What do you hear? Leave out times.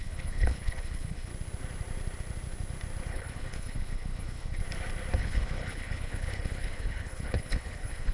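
Mountain bike ridden down a bumpy dirt track, heard from a camera on the bike: a steady rumble of wind and tyres on the microphone, broken by sharp knocks and rattles as the bike hits bumps.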